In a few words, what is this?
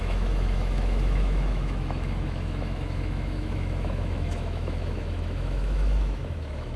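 diesel truck engine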